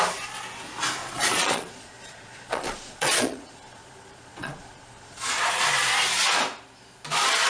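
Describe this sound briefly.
Wide metal taping knife scraping joint compound over a plaster wall and across its pan: a series of rasping scrapes.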